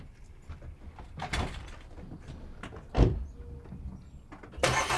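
Footsteps on pavement and a car door opened, then shut with a heavy thump about three seconds in. Near the end the car's engine starts.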